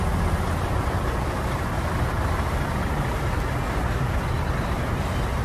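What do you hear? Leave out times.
Steady low rumble of vehicles running among parked lorries.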